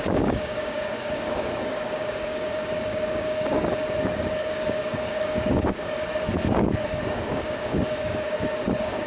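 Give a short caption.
Electric tourist road train in motion, heard on board: a steady hum, with scattered knocks and rattles from the carriage.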